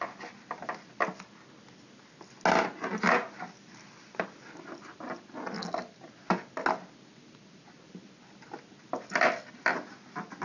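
A cat scrabbling and batting a ball around inside a plastic Halloween pumpkin pail: faint, irregular taps, knocks and scratches, with the sharpest knocks about three seconds in and again about nine seconds in.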